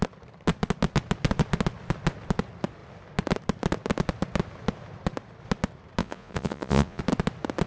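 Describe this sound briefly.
Fireworks display: continuous rapid crackling and popping from bursting shells.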